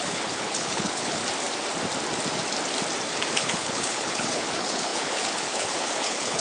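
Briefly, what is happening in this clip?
Heavy rain falling steadily, a dense hiss with many scattered sharp drop ticks close by.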